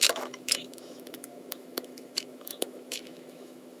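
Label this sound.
plastic bag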